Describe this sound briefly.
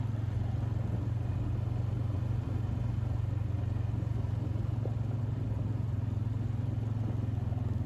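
An engine running loudly and steadily at one constant speed, a low even drone close to the microphone.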